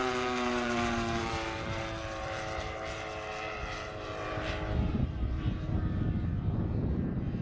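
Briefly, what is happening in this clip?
Two-stroke gasoline engine and propeller of a 50cc Extreme Flight Extra 300 RC aerobatic plane in flight. Its pitch rises and falls several times as the throttle changes through the manoeuvres.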